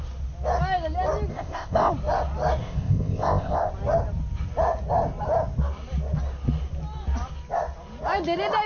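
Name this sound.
animal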